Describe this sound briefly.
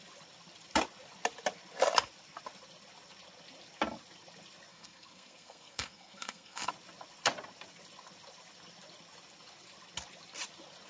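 Machete chopping and splitting a green bamboo culm: irregular sharp cracks and knocks, several in quick runs. A faint steady trickle of water underneath.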